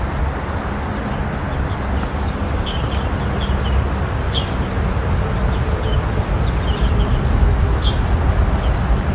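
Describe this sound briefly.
Riverside ambience: a steady low rumble.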